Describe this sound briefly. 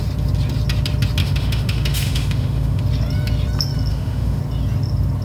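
Kittens mewing again and again in short, high-pitched cries, with a few sharp clicks between them over a steady low hum.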